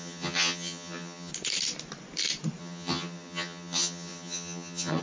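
Salt and pepper being shaken out over a plate of meat: a dozen or so irregular sharp clicks and short gritty rattles, the longest a little after one and a half seconds in.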